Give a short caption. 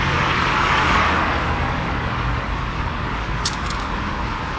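Street traffic with heavy vehicle engines running.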